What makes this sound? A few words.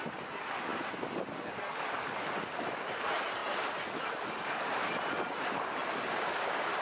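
wind and water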